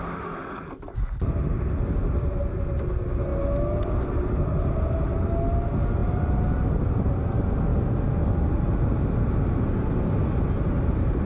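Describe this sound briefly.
Homemade electric vehicle with a 72 V QS138 motor driving on an asphalt road: a steady rush of wind on the microphone and tyre rumble, with a faint motor whine that rises slowly in pitch as it gains speed.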